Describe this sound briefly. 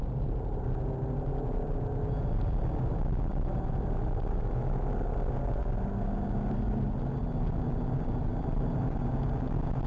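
Volkswagen Golf Mk5 1.4 TSI four-cylinder engine with a K&N cold air intake, heard from inside the cabin on a hard track lap, together with loud road and wind noise.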